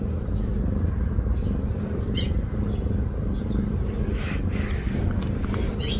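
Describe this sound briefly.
Domestic cat purring as its head is stroked, a low, even rumble, with a few brief high chirps from birds in the background.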